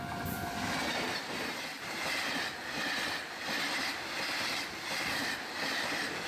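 A passenger train's horn sounds for about a second and a half, then the Tze-Chiang express runs through the level crossing at speed, its wheels clattering over the rails in a steady rhythm.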